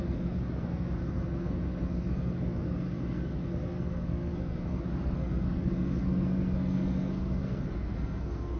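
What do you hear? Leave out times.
Inside the passenger cabin of a moving low-entry diesel city bus: the engine and drivetrain run steadily, with interior rattles.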